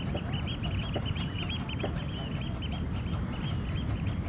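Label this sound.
bird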